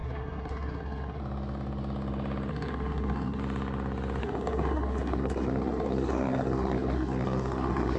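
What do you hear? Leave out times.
An engine running at a steady pitch, growing steadily louder through the whole stretch.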